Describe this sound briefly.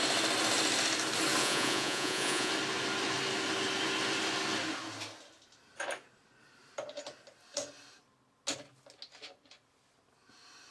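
Boxford lathe running with a steady hum while it turns a small aluminium part.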